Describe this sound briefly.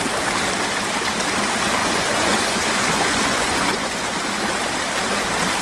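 Shallow brook babbling steadily as its water spills in a thin sheet over a fallen log lying across the stream.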